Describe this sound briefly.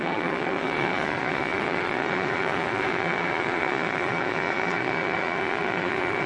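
Vacuum cleaner running steadily: a constant motor whine over rushing air.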